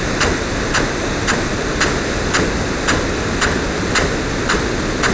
Green Ln, Malton, UK - field irrigation system ...
field irrigation system ... parabolic ... Bauer SR 140 ultra sprinkler to Bauer Rainstar E irrigation unit ... standing next to the sprinkler ... as you do ...
England, United Kingdom, 21 May 2020